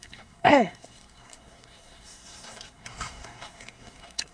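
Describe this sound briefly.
Close-miked biting and chewing of spicy sauced fried chicken, with many small wet clicks throughout.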